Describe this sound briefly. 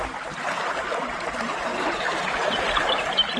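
Shallow water flowing steadily along a small concrete irrigation canal, a continuous trickling rush, with a few faint scattered ticks over it.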